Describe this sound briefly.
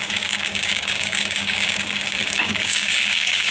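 Suji (semolina) pancake batter sizzling and crackling in oil on a hot non-stick tawa, a steady crackly sizzle broken by a couple of sharp clicks.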